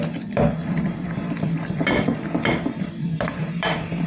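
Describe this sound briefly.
A metal spoon stirring thick porridge with marmalade and grated cheese in a glass bowl, clicking against the glass at irregular moments, with soft mushy scraping between.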